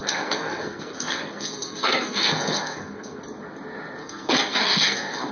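A small dog's claws clicking and scrabbling on a tile floor in irregular quick bursts as it spins and lunges, loudest near the middle and again about four and a half seconds in.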